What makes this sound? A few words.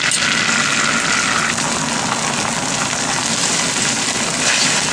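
egg frying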